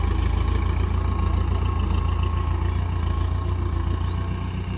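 Diesel tractor engine running steadily at low revs with a low, even rumble.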